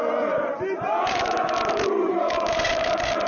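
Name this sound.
crowd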